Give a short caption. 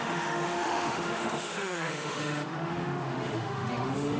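Engines of several tuner-class dirt-track race cars running on the oval, their pitches rising and falling as they throttle on and off.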